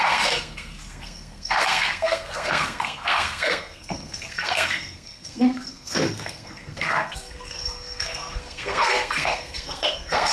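Water splashing in a small pool in irregular bursts, about a dozen splashes, dying away near the end.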